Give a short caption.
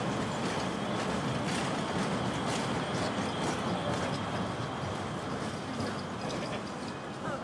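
Big Thunder Mountain Railroad mine-train roller coaster rolling past, running empty on a test run. Its rumble builds steadily as it approaches, with wheels clacking over the track. It is loudest as the cars pass close by.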